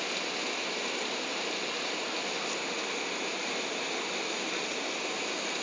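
Cabin noise inside an Airbus A380 in flight: a steady rush of airflow and engine noise, with one short click near the end.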